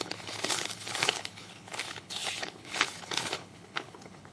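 Sheets of paper crinkling and rustling as a folded letter is unfolded by hand, in irregular bursts that die away after about three and a half seconds, with one small click near the end.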